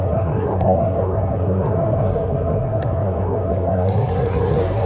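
A steady low engine rumble, running evenly.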